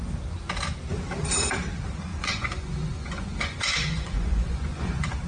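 Metal transmission parts clicking and clinking as an 8-speed automatic transmission is worked on by hand: about ten irregular sharp clicks and light knocks, the loudest a little before four seconds in, over a steady low hum.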